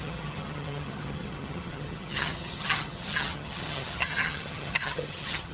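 Steel plate scraping against a large metal pan of poha as the poha is scooped up: a quick scrape about twice a second, starting about two seconds in, over a steady low rumble.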